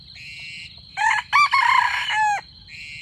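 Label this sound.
rooster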